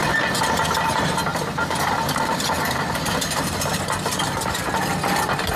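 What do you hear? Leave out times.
Caterpillar D6M crawler dozer's diesel engine running while its steel tracks clatter and crunch over crushed stone.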